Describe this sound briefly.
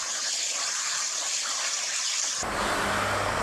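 Rushing stream water.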